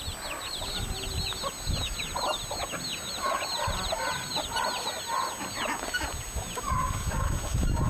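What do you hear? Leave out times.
Young chicks peeping in a dense run of short, high, falling chirps.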